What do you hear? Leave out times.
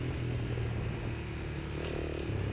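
Dirt bike engine running and revving as it is ridden, with the sound changing abruptly several times.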